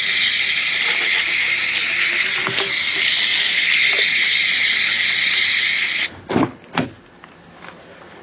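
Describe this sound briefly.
Water running hard from an outdoor spigot onto a frying pan as it is rinsed.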